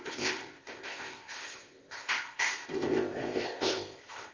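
Knocks and clatter of cookware being moved about inside a kitchen base cabinet as someone rummages for something, with the cabinet door opening.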